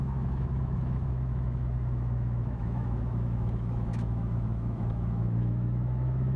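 Nissan Silvia S15's engine droning steadily at a cruise, heard from inside the cabin with road noise. Its pitch shifts once, about a third of half a second in.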